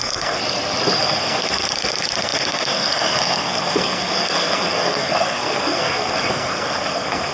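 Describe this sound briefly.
Water lapping and gurgling, with a steady high-pitched tone running under it and three short spells of fast buzzy ticking.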